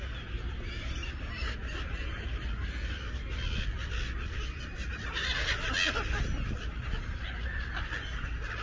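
A large flock of seagulls calling over one another in a continuous chatter, with a louder burst of calls about five and a half seconds in.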